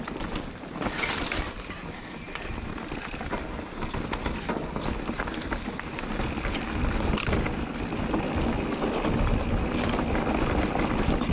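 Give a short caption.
Mountain bike rolling fast down a dirt forest trail: tyres on soil and roots, with the chain and frame rattling and sharp knocks over bumps, under wind rushing over the microphone.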